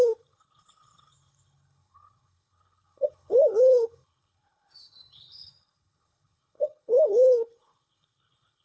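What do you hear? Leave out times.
Sulawesi black pigeon (white-faced cuckoo-dove, Turacoena manadensis) calling.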